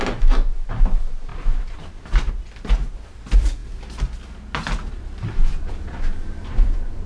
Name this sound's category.
Sound effects > Human sounds and actions